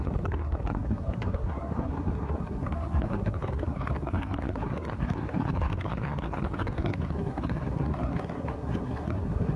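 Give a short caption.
A small motorboat's engine running at speed, with wind buffeting the microphone and rushing water.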